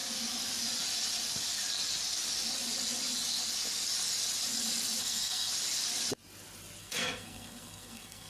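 Diced chicken frying in a pan with a steady sizzle. The sizzle cuts off suddenly nearly six and a half seconds in, and a single sharp, loud click follows under a second later.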